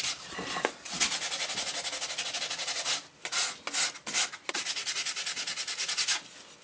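Sandpaper rubbed by hand along a piece of wood in quick back-and-forth strokes, several a second. The strokes pause briefly a little under three seconds in and again about six seconds in, then resume.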